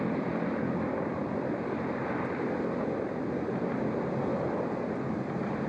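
SR.N4 hovercraft running at speed on its air cushion: a steady noise of its propellers and engines mixed with the rush of spray and wind.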